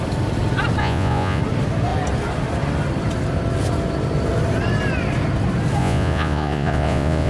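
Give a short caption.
Motor scooter engines idling close by with a steady low rumble, while people talk nearby.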